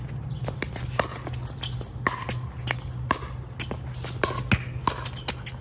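Pickleball rally: pickleball paddles striking the plastic ball, with sharp hollow pops about once a second and three quicker hits close together about four and a half seconds in.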